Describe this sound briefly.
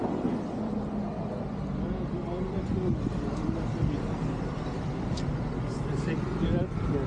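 Road traffic with passing cars and a bus, and voices in the background.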